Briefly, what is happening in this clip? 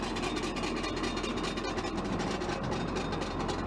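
John Deere tractor engine running steadily and driving a John Deere HX20 rotary mower through its 540 PTO, the mower running smoothly without heavy vibration.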